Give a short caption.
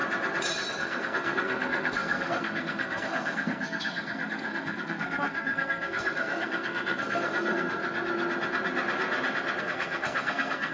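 Peanut slicing machine running steadily with a fast, even chatter as peanuts are fed into its hopper and cut into thin slices.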